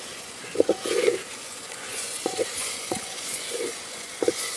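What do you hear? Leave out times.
Food frying and sizzling in a clay pot while a wooden spatula stirs it, scraping and knocking against the pot.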